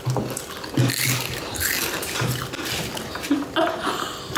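People crunching and chewing Doritos Flamin' Hot tortilla chips: irregular crisp crunches and clicks, with no steady sound between them.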